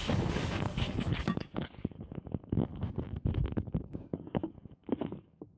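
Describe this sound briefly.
Handling noise on a phone's microphone as the phone is gripped and set in place: rustling and rubbing.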